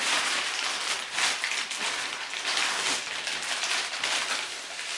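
Plastic packaging rustling and crinkling continuously as hands dig through a black plastic mailer bag and pull out a squishy toy in its clear plastic wrapper.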